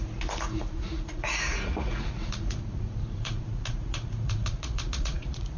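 Long fingernails tapping on a smartphone screen: a run of sharp, irregular clicks, with a brief rustle about a second in.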